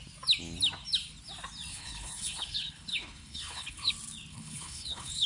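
Chickens calling: a busy run of short, high chirps that fall in pitch, several a second, with a few lower clucks. There is a louder call about three quarters of half a second in and another near the end.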